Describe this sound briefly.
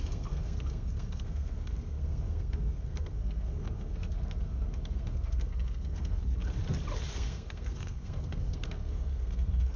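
1988 Suzuki SJ413 Samurai's 1.3-litre four-cylinder engine running as the vehicle drives along a rough track, with a steady low rumble and scattered knocks and rattles.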